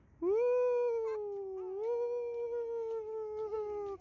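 A young child's long, loud drawn-out 'aaah', held at a near-steady pitch for about three and a half seconds, starting about half a second in.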